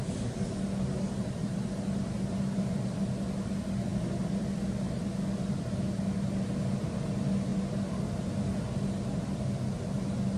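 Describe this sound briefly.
Sydney Trains electric suburban train heard from inside the carriage: a steady running rumble and hum of the motors and wheels on the track, with a few faint clicks.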